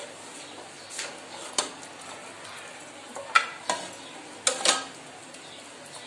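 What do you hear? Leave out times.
A ladle clinking and scraping against an aluminium cooking pot while trotters and gravy are scooped out: about eight separate sharp clinks, several ringing briefly.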